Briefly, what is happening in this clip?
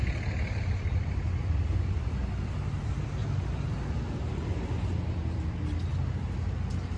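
Steady low rumble of road traffic and idling vehicles around a gas station parking lot.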